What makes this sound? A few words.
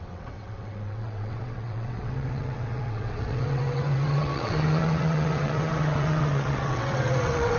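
tractor engine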